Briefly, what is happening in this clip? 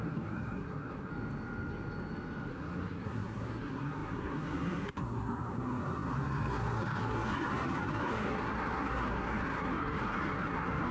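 Idling-to-low-throttle rumble of an EMD GP40-2 diesel locomotive's turbocharged engine as it moves slowly, mixed with road traffic passing.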